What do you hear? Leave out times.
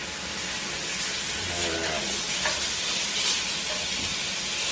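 Ham frying in a pan, its fat rendering out: a steady sizzle with occasional small crackles.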